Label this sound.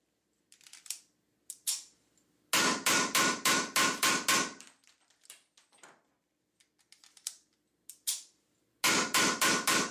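blank pistol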